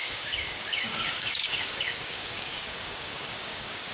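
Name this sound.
ratchet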